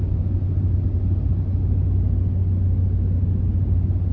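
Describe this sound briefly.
Steady road and engine noise inside a moving vehicle's cabin at highway speed.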